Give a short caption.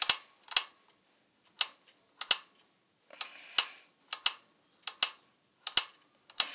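Sharp mechanical clicking from hand work on a motorcycle engine's opened top end, around the cam chain and sprockets.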